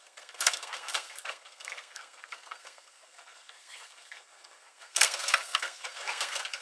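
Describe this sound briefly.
Table hockey game in play: clicking and clattering of the plastic players spun and slid on their rods and the puck knocking about the board.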